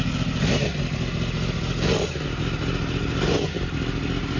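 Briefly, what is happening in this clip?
Yamaha R1M's crossplane inline-four running through an Akrapovic exhaust in auto warm-up mode, holding a steady idle to bring the engine up to temperature.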